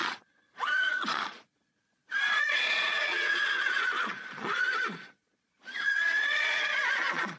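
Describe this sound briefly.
Horses whinnying, about eight neighs in a row: some long and wavering in pitch, some short, with brief silent pauses between them.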